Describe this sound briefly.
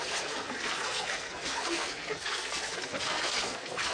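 Water running steadily from the spouts of a stone fountain and splashing into its trough.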